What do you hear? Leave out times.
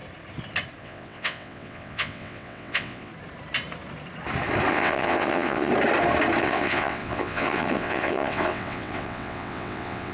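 Diesel engine of a heavily loaded small dump truck running as it drives and manoeuvres, with a swell in engine noise and many sharp clicks and knocks.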